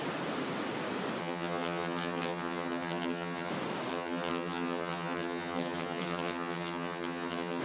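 Steady rushing of white water from the Potomac River's rapids and falls at Great Falls, an even, unbroken noise.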